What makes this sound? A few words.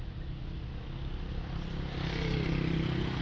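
road traffic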